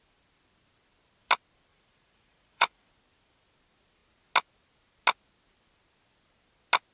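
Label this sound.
click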